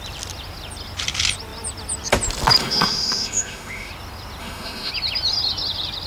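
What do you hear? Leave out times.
Bighorn ram's hooves clattering on rock as it runs down a cliff.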